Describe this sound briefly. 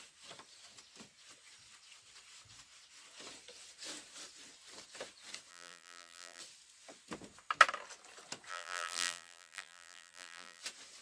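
Irregular light knocks, clicks and rubbing of objects being handled by hand.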